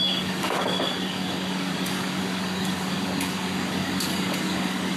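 Metal spatula and spoon clinking and scraping on a large flat griddle as food is chopped and stirred: a quick cluster of clinks about half a second in, then single clinks every second or so. A steady hum runs underneath.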